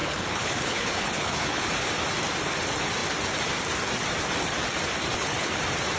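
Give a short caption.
Steady rain falling on broad leaves and wet, muddy ground, an even unbroken hiss with no thunder.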